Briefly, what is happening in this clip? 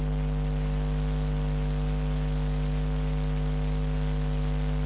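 Steady electrical mains hum: a low, constant buzz made of several fixed tones over faint hiss, unchanging throughout.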